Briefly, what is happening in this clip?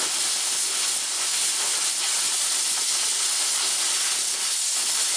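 Compressed air hissing steadily from a nozzle pressed against a LEGO pneumatic switch's moving part, blowing out the old lubricant.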